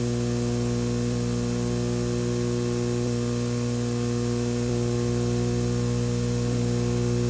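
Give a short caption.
Steady low electrical hum with several overtones over a faint hiss: mains hum on the audio track, and no other sound.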